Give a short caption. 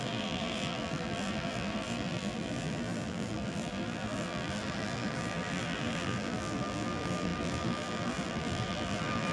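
Airbus A320neo's CFM LEAP-1A turbofans at takeoff thrust during the takeoff roll, heard from a distance as a steady jet rumble with a low hum.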